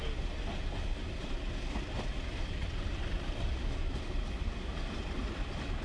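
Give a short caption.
Passenger coach of a diesel-hauled train running, heard from an open window: a steady rumble with wheels clicking over the rail joints.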